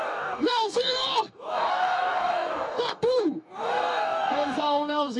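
A crowd shouting and cheering in three long bursts, with a single voice shouting in between: the audience making noise to vote for a rapper at the end of a freestyle battle.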